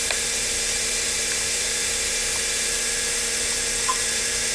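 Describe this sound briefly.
Steady electric whir and hum of Märklin HO model trains running on the layout, with a few sharp clicks.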